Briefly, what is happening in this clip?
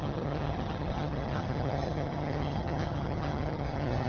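Union Pacific weed sprayer train rolling past close by: a steady rumble and rattle of wheels over the rails.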